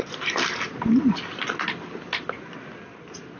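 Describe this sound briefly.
Small metal clicks and clinks of a strap's snap hook being worked onto the metal ring of a faux-leather handbag, with light handling of the strap.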